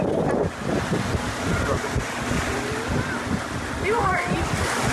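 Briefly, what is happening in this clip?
Sea surf washing on a beach, with wind buffeting the microphone in gusty low rumbles. Faint voices come in at times.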